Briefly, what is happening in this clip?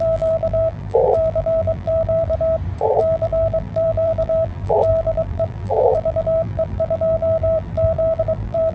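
Morse code sent by hand on an amateur radio transceiver: a steady sidetone of about 650 Hz keyed in dots and dashes, with short bursts of receiver hiss through the narrow CW filter in the longer gaps.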